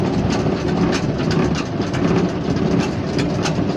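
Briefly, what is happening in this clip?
Rice-flaking (chura) machine running: a heavy iron pan turns under a pressing head to flatten paddy.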